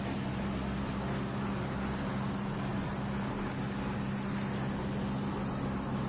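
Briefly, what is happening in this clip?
Small motorboat's engine running steadily at speed, a constant low drone, with the rush of churning water from the wake.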